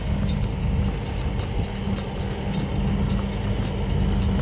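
Tractor towing a round baler through hay windrows: a steady engine-and-driveline hum with the baler's light, regular clatter as it picks up and rolls the hay.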